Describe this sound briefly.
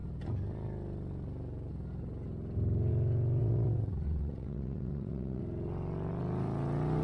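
Harley-Davidson touring motorcycle's V-twin engine under way, heard from the rider's seat. It pulls up in pitch several times as the throttle opens and eases between pulls.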